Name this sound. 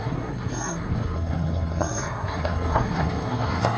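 squirrel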